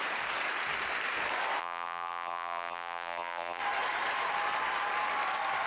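Live studio audience applauding, with cheering voices joining in about a second in.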